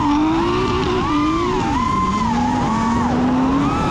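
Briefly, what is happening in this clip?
A car engine revving hard and repeatedly, its pitch rising and falling again and again, over a constant rush of spinning-tyre noise: a car doing a burnout.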